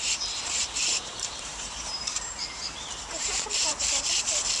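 Bow drill worked for a friction fire: the wooden spindle rubs back and forth in the notched fireboard with each stroke of the bow, an even run of scraping strokes that grows faster and louder about three seconds in.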